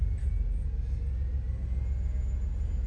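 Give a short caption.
Low, steady engine and road rumble heard from inside a moving bus.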